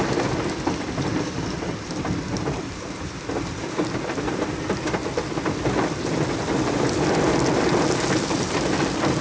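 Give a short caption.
Heavy monsoon rain pouring steadily onto flooded pavement, its level swelling and easing, with low thunder rumbling at times.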